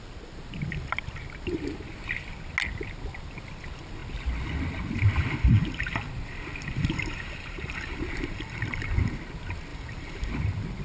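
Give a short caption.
Water heard through a camera in an underwater housing as it is carried through a lake by a swimmer: irregular muffled low thumps and swishes of moving water.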